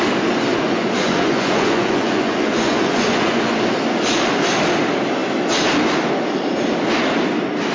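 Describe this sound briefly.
R160 subway train with Alstom propulsion pulling out of the station.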